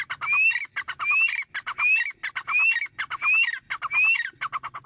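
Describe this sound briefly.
Grey francolin (teetar) calling.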